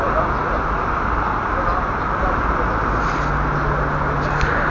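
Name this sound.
traffic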